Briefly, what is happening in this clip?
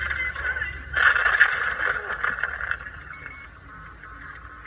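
Car crash recorded from inside the car by its dashcam: low road rumble under several sudden crashes of impact, with two long loud noisy stretches of grinding and voices between them.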